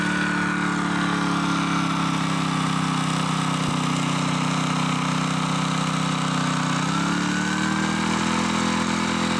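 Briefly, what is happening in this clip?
Small engine of a hydraulic compression pump running steadily while a die head presses a joint sleeve onto high-voltage conductor. Its pitch sags slowly under load.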